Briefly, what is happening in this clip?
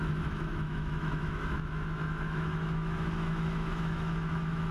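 Superclass ski race boat's engine running hard at racing speed, heard from on board: a loud, steady low engine note over the rush of wind and water.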